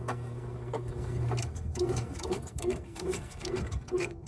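Seamless gutter machine running as it feeds gutter coil through its forming rollers: a steady motor hum with scattered clicks, which gives way about two seconds in to a regular knocking two or three times a second.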